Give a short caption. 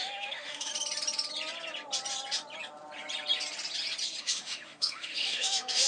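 Male English budgerigar warbling: a long, rambling chatter of wavering whistles, chirps, clicks and squawks.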